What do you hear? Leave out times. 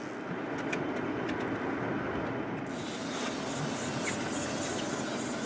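Steady rushing noise of wind and sea water aboard a sportfishing boat at sea, with a couple of faint ticks.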